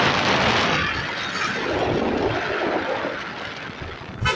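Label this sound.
motorcycle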